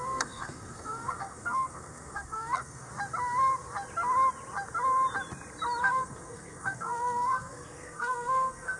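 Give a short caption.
A flock of geese honking as they fly off, many short calls overlapping one after another.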